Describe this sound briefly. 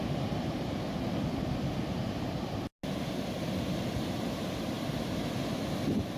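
Ocean surf breaking on a sandy beach, a steady rush of waves.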